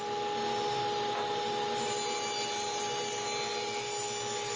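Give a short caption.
Table saw running and ripping a long softwood board along the fence: a steady whine from the spinning blade over the noise of the blade cutting through the wood.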